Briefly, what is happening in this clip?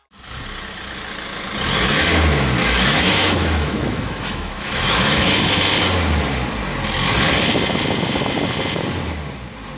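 Volkswagen Golf Plus BlueMotion's 1.9-litre TDI four-cylinder diesel engine being revved while standing still. It is blipped up and back down over and over.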